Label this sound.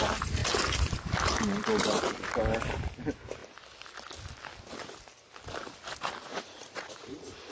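footsteps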